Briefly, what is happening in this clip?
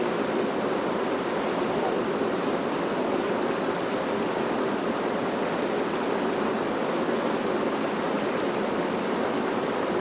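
Rain-swollen river water rushing over a low concrete dam, a steady, unbroken rush of falling water.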